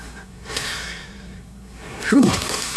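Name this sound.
sigh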